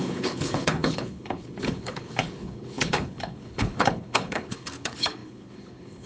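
Rapid, irregular knocks, clicks and rattles of a camera and hand bumping against a wooden door and its metal louvred vent, stopping about five seconds in and leaving only a low steady hum.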